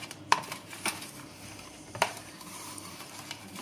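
A utensil stirring and scraping half-frozen ice cream mixture in a plastic container, with three sharp clicks of the utensil against the container in the first couple of seconds.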